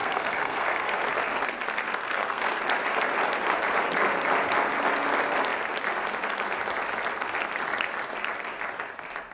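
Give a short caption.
Audience applauding.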